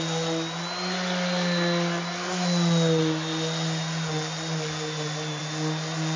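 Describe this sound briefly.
DeWalt DWE6423 5-inch random orbit sander running at speed setting 6, sanding weathered deck boards with an 80-grit disc. A steady motor hum with a high whine, dipping slightly in pitch now and then under load.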